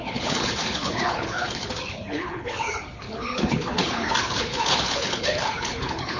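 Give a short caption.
Children playing and chattering in an indoor play area, their voices overlapping.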